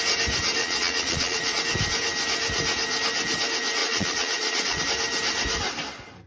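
The S10's V8 being cranked over on its starter motor with the injectors unplugged, so it turns steadily without firing. The cranking fades out and stops near the end.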